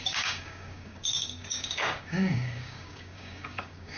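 A few sharp clinks of dishes and utensils at a meal table, the loudest about two seconds in, followed by a short hum-like vocal sound.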